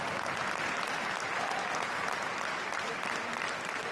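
Stadium crowd of football supporters clapping in unison, about three claps a second, over a steady crowd hubbub that slowly fades.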